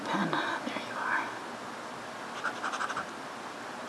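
A brief faint voice at the start, then a short run of quick scratchy writing strokes about three seconds in, as a page number is corrected on the slide; otherwise near silence.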